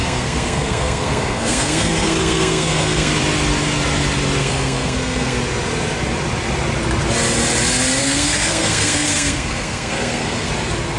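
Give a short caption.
BMW E36 320i's 2.0-litre straight-six with a loud exhaust, heard from inside the cabin while driving. The revs climb under throttle and fall back several times, with a rush of noise during the harder pulls.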